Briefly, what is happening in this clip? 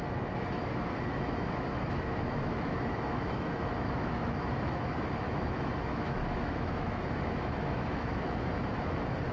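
Antonov An-124's four D-18T turbofan engines running steadily.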